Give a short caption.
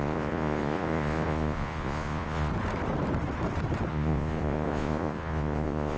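Wind buffeting the microphone of a bicycle-mounted camera as the bike rides along, a steady rushing with deep rumble from the tyres on the road and a few faint clicks and rattles.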